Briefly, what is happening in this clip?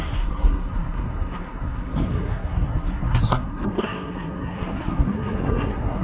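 Wind buffeting the microphone of a bicycle-mounted action camera as the bike rides along a street, with tyre noise and scattered clicks and rattles from the bike.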